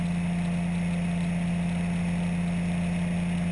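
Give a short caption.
Apollo Jet Star microlight trike's engine and pusher propeller droning steadily in level flight, loud and even.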